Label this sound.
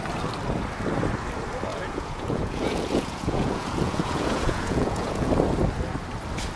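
wind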